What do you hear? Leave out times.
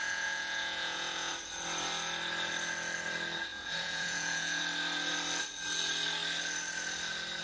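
A hand-held turning tool cutting a spinning wooden blank on a wood lathe: a continuous cutting sound with steady high ringing tones.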